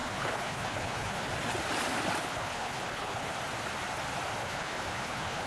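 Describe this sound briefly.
A steady wash of outdoor noise.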